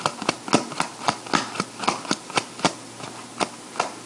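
Handling noise from a phone or camera held against the body: a quick run of sharp clicks and taps, about four a second, thinning out near the end.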